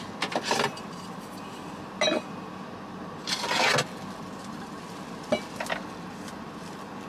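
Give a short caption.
Drink bottles being handled at the open door of a camper van's small built-in fridge: scattered clinks and rattles of glass and plastic bottles.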